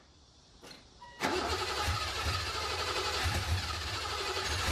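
BMW M30B35 straight-six on individual throttle bodies, run with no exhaust, being cranked in a first start attempt. After a short pause and a brief noise about a second in, it cranks loudly with a throbbing beat for about three and a half seconds, then cuts off.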